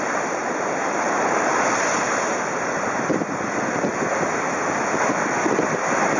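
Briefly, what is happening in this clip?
Heavy surf breaking and washing up a sand beach in a continuous rush, with wind buffeting the microphone.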